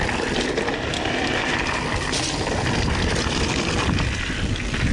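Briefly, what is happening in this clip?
Electric mountain bike riding rocky dirt singletrack: tyres crunching over gravel and stones, with a steady run of small knocks and rattles from the bike over the bumps.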